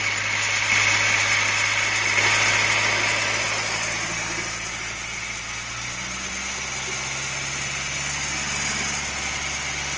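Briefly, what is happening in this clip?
BMW 118d's four-cylinder turbodiesel idling steadily at operating temperature. It is heard first from inside the cabin.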